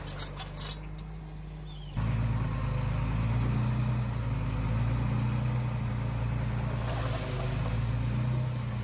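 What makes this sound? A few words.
diesel engine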